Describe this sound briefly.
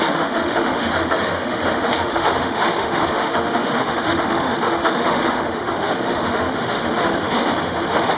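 Steady machinery noise of an overhead crane in a steel mill, heard from inside the crane cab: a continuous hum and rumble that keeps an even level throughout.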